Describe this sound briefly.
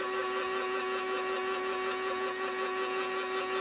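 Small electric blade spice grinder running steadily as it grinds roasted peppercorns to powder, with a rhythmic pulsing from being shaken in the hand.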